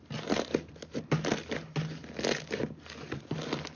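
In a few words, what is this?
slime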